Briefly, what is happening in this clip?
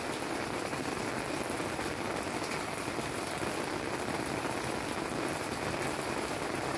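Steady rainy-season (jangma) rain falling on leafy plants, an even, unbroken patter of drops.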